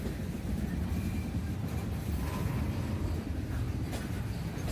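Freight cars of a manifest train rolling past close by: a steady, loud low rumble of steel wheels on rail, with a few faint clicks over the rail joints.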